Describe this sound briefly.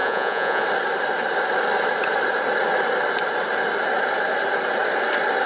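Pressurized camp stove burner running with a steady, loud rushing hiss, with a few light clicks over it.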